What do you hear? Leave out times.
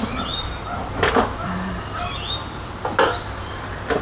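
Scattered sharp knocks and clunks as intercooler piping and its couplers are worked loose and handled in a car's engine bay.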